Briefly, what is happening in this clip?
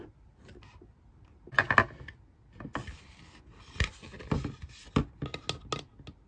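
Hard plastic toy tea-set pieces clicking, knocking and rattling as they are handled: a lid lifted off a clear plastic teapot-shaped case, and cups, saucers and spoons taken out and set down. The clicks and clatter come irregularly, with short pauses between them.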